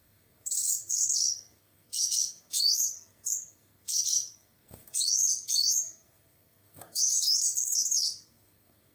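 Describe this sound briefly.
Female kolibri wulung sunbird singing in repeated bursts of rapid high chirps.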